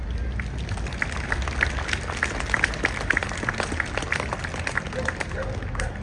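Scattered hand-clapping from a small crowd, picking up about a second in and thinning out near the end, over a low steady rumble.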